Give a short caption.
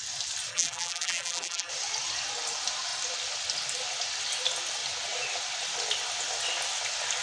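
Onion pakora batter frying in hot oil in an iron kadai: a steady crackling sizzle with scattered small pops, growing slowly louder as more pieces go into the oil.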